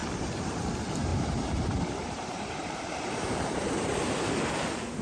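Ocean waves breaking and washing up the beach, swelling and easing, with wind rumbling on the microphone.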